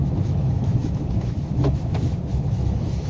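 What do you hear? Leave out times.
Inside a moving car.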